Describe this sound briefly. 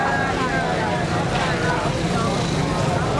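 A marching crowd with many voices talking and calling out at once, none clearly heard. A steady low motor hum runs underneath.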